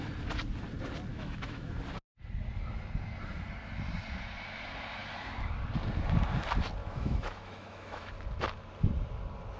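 Wind rumbling and buffeting on the microphone on an exposed volcanic slope, with a few footsteps crunching on loose cinder. The sound breaks off briefly about one and a half seconds in.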